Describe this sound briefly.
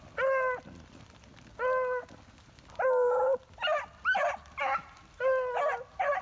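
A pack of beagles barking: a long run of short yelps that fall in pitch.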